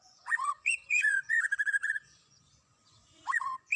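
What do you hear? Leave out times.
White-rumped shama singing.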